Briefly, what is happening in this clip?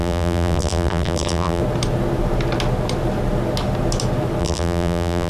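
Computer mouse buttons and keyboard keys clicking irregularly, single clicks and quick pairs, over a steady low hum.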